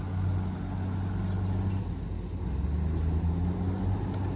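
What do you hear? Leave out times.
Heavy diesel engines of earthmoving machinery running under load, the deep engine note rising and falling in pitch several times as the machines work.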